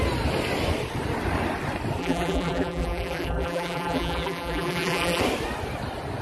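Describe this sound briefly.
Small waves lapping and washing onto a sandy shore, swelling a few times, with wind buffeting the microphone and faint voices of a beach crowd.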